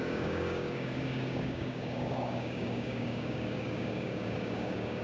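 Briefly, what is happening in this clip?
Yamaha MT-07's parallel-twin engine through a full Akrapovič exhaust, riding under power.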